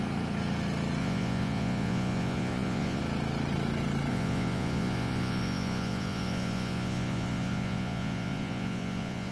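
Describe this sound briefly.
Small gasoline engine of a walk-behind mower running steadily under load as it cuts through tall, dense weeds. It slowly grows quieter as the mower moves farther away.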